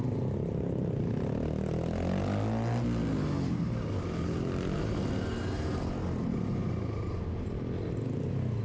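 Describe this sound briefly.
Trail motorcycle engine under way, revving up and easing off again and again.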